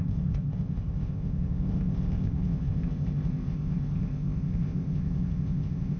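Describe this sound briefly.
Car engine and road noise heard from inside the cabin while driving.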